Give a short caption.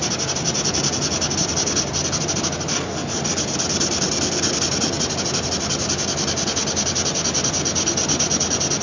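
Felt-tip marker scratching and rubbing on paper in rapid back-and-forth strokes as an area is coloured in solid. Faint and steady, with a few brief pauses between bursts of strokes.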